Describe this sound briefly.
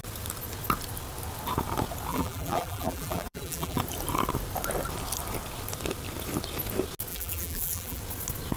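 Close-miked chewing and biting of chunks of Oktavia chalk: irregular crisp crunches and clicks as the chalk breaks up in the mouth.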